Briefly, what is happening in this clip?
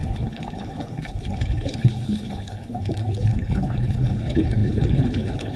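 Scuba regulator breathing heard underwater.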